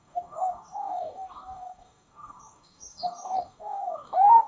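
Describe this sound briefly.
A zebra dove (perkutut) is cooing.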